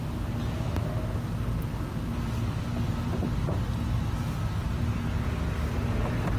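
Steady low vehicle rumble, with a few light clicks as plastic fender-liner fasteners are pushed back in by hand.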